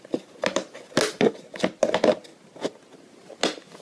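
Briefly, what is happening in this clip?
Plastic being handled.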